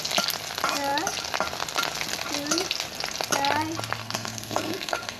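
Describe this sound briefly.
Potato slices sizzling in hot oil in an iron wok, with a metal spatula scraping and clicking against the pan as it stirs them.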